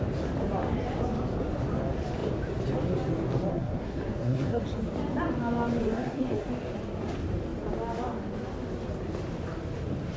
Stephansdom, Wien, Austria - St. Stephen's Cathedral